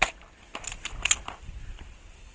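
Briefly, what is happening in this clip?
Magazine change on a magfed paintball marker: a handful of sharp clicks and knocks as the magazine is handled and seated.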